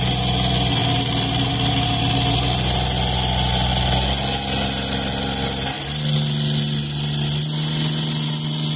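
Diesel engine of a Sullivan portable screw air compressor running, its speed shifting up and down several times around 1,800 to 2,000 rpm. The engine is hunting under load, a fault the mechanic puts down mainly to the minimum-pressure valve or air pressure regulating valve.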